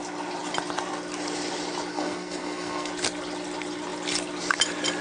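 Steady sound of running water with a low, even hum, and a few soft clicks as a vinyl hose is worked onto a small pump's outlet by hand.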